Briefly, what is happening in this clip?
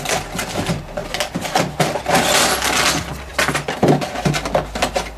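Small cardboard box being opened and handled: the flap torn and pulled open and the box turned about, with many irregular clicks, scrapes and rustles as the bagged bricks and instruction manual come out.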